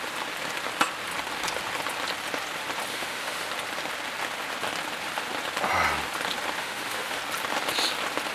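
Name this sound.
rain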